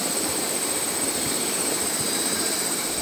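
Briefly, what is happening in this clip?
Steady high-pitched chorus of insects droning without a break in the swamp.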